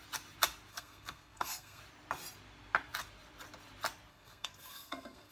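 A kitchen knife chopping dry fennel seeds on a wooden chopping board: irregular knocks of the blade against the board, about one or two a second, thinning out near the end.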